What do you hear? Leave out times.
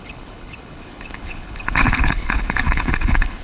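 Sounds of a kayak on the water: low water noise and small knocks against the hull, with faint bird chirps.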